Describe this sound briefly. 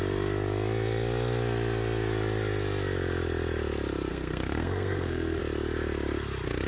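Dirt bike engine running on a trail ride, its revs rising and falling with the throttle.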